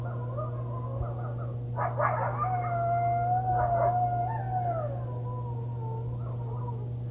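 Coyotes howling: several long, wavering howls overlap, with bursts of yipping about two and three and a half seconds in. The howls slide down in pitch and die away near the end.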